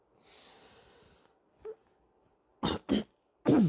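A man breathes in audibly, then coughs three times about two and a half seconds in, the last cough the loudest, with a voiced sound that drops in pitch.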